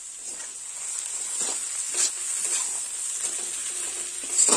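Metal spatula scraping and stirring grass pea greens and dal in a metal kadai, in a series of short strokes, the loudest near the end. Under it the pan sizzles steadily as the greens are dry-fried with the spice paste.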